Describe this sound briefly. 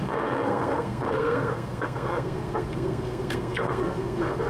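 Young Richardson's ground squirrels squeaking while grooming and tussling.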